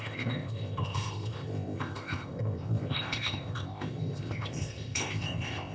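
Metal cutlery scraping and clinking against a ceramic bowl as creamy pasta is tossed and stirred, in a run of short irregular clicks and scrapes. A steady low hum lies underneath.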